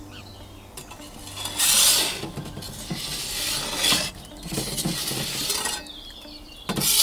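Perforated metal pizza peel scraping across the stone floor and metal mouth of a wood-fired pizza oven as it slides under a pizza, in several scrapes with light metallic clinks. The loudest scrape comes about two seconds in, and short ones follow near the end.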